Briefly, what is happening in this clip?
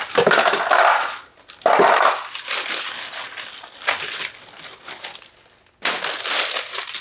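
Clear plastic packaging bag crinkling and rustling as it is handled, in three long bouts.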